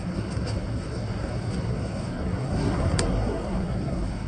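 Low, steady rumble of street background noise, with a couple of faint clicks, the clearest about three seconds in.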